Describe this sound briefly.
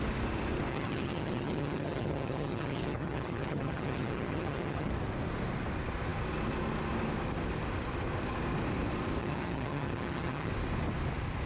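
Go-kart engine running at speed, heard from on board the kart over a heavy low rumble. Its pitch rises and falls with the throttle through the corners.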